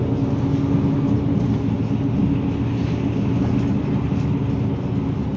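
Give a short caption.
Interior sound of a Mercedes-Benz Citaro G articulated city bus on the move: engine and drivetrain running with a steady hum that swells and eases a few times as the bus pulls away and slows, with an occasional brief rattle.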